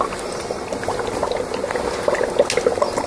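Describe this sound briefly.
Dry ice bubbling in water and bubble bath, a soft fizzing hiss with many small crackling pops as the foam's bubbles form and burst.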